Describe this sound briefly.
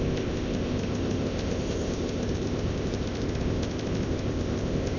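Steady low rushing of river water pouring over a weir, even in level throughout.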